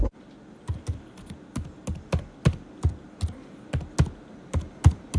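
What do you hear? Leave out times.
Computer keyboard typing.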